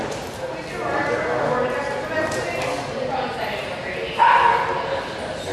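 A dog barking and yipping, with one sudden loud bark about four seconds in.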